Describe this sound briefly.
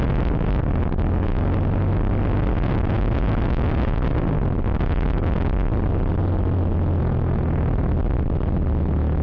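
CF Moto 300SR's single-cylinder engine through an Akrapovic full-system exhaust, pulling away and running on the move, its pitch rising and falling as the throttle opens and closes. Very loud throughout.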